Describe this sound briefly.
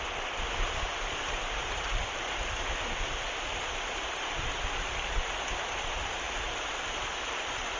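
Steady rushing of fast-flowing floodwater, an even, unbroken hiss.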